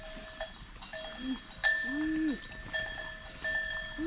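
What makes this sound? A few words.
fish splash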